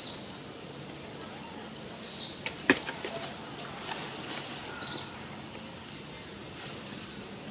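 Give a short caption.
Forest ambience: a steady high insect drone.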